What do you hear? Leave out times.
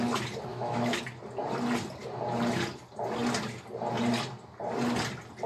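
Colormaq LCA11 Black top-loading washing machine agitating a load of towels and cloths in water.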